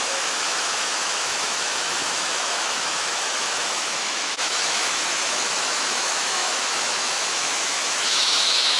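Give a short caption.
Fukuroda Falls, a broad tiered waterfall, rushing steadily with a dense, even hiss of falling water.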